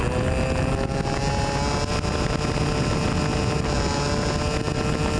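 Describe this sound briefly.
The nose-mounted glow engine of a Kadet Senior RC plane, heard from an onboard camera as the plane taxis over grass.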